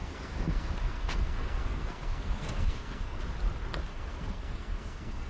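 Strong wind buffeting the microphone in gusts, a rumbling roar, with a faint wash of the sea behind it and a few light clicks.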